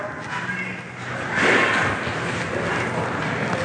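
Low room noise in a large gym hall, with a soft hiss that swells and fades about halfway through.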